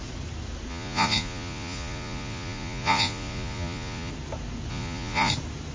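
Computer mouse clicking: three quick double ticks about two seconds apart, in near quiet.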